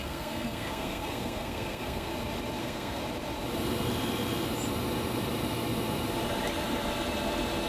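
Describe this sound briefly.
Tornos Swiss Nano Swiss-type CNC lathe running a cycle on tiny 316 stainless steel screws: a steady mechanical hum and hiss of spindles and coolant spray.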